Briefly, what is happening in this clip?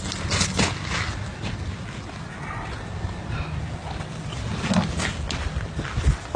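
Close-range scuffling between a man and a large brown bear.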